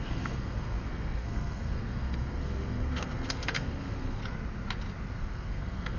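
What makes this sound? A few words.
metal tools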